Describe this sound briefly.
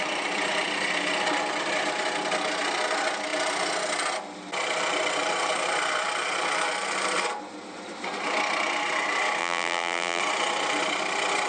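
Turning tool cutting into a wooden bowl blank spinning on a wood lathe: a continuous rasping, scraping cut, broken by a few short pauses as the tool is eased off.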